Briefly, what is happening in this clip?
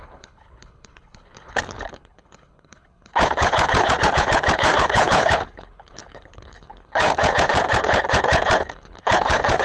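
M4-style airsoft rifle firing three fully automatic bursts of rapid, evenly spaced shots close to the microphone.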